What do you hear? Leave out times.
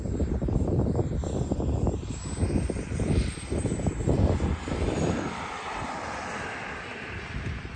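Single Jetsmunt 250 model jet turbine in a radio-controlled F-22 Raptor, whining as the model comes in to land.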